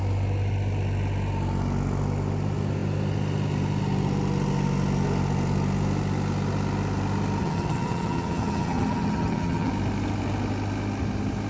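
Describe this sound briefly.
New Holland 3600-2 tractor's three-cylinder diesel engine running steadily while pulling a rotary tiller through the soil.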